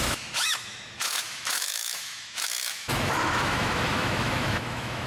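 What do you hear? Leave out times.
Several short runs of ratchet-wrench clicking, with sharp knocks and clicks of engine parts being handled and bolted on.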